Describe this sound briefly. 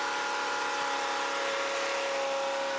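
Ford 351 Windsor V8 of a jet boat running hard under way, loud and steady, with the rush of wind and water.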